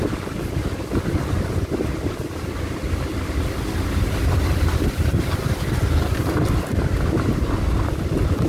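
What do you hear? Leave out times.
Wind buffeting the microphone over the low rumble of a moving safari vehicle, a steady noisy drone that swells and dips throughout.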